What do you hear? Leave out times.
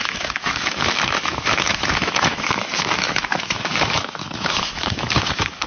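Clear plastic zip-top bag crinkling and rustling as it is handled and searched through.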